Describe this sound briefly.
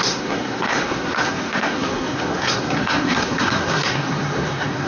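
Irregular soft clicks and rustles of a cat clawing, biting and kicking at a feather wand toy on a fleece blanket.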